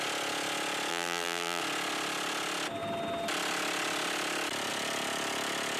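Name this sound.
machine gun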